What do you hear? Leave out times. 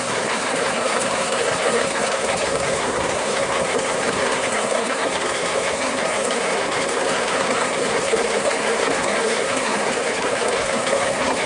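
Antique wooden threshing machine (grain separator) running steadily while sheaves are fed into it: a dense, even rattle of moving parts with fine rapid ticking.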